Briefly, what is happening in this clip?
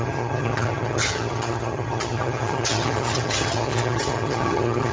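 Electric meat grinder's motor running with a steady low hum, while plastic cups and wafer ice-cream cones are crushed in the auger with many sharp cracks and crunches.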